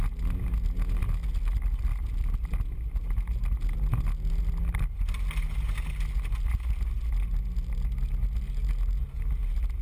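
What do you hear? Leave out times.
Off-road 4x4 engine running as it drives along a rough dirt trail, its note rising and falling with the throttle over a steady low rumble, with wind buffeting the microphone.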